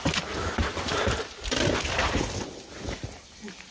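Footsteps and trekking-pole tips knocking and scuffing on rock steps as a hiker climbs a steep trail, a handful of irregular clicks that trail off near the end.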